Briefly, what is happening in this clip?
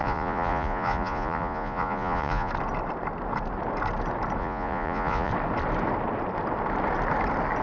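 Mountain bike rolling fast along a dirt trail: a steady rush of tyre and wind noise, with frequent sharp clacks and rattles from the bike jolting over bumps.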